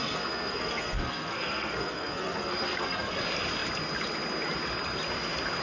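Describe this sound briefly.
Steady rush of flowing creek water.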